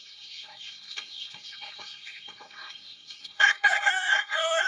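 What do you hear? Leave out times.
Native chickens in a yard.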